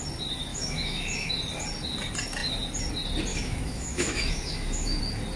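Small birds chirping and singing: many short, high calls scattered throughout, faint over a low, steady outdoor background.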